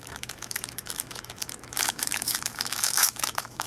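Foil wrapper of a trading-card pack crinkling and tearing as it is opened by hand: a dense run of crackles that grows louder about two seconds in.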